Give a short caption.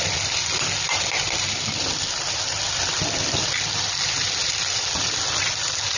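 Tomato-onion egg masala sizzling steadily in a non-stick frying pan.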